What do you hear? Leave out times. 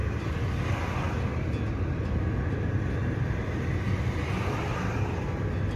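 Car driving on the road, heard from inside the cabin: a steady low rumble of engine and road noise with tyre hiss that swells a couple of times.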